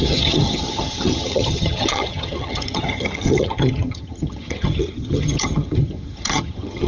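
Water slapping and trickling against the hull of a drifting boat, with a few sharp slaps, the loudest about one and a half seconds in.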